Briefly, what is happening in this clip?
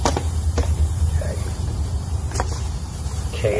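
Scattered light clicks and handling noise from a clear plastic seed-storage case and paper seed packets being handled, over a low steady rumble.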